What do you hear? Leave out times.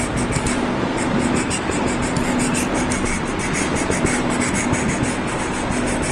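Rapid run of light clicks from a computer mouse's scroll wheel being turned, over a low steady hum.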